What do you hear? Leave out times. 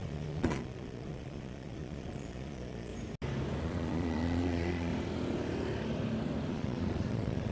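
Vehicle engines running in street traffic, a steady hum.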